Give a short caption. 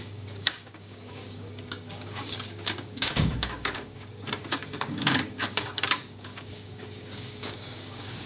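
Plastic clicks and knocks from the scanner lid and hinge of an HP LaserJet MFP M233 printer being worked loose by hand. They come in scattered bursts.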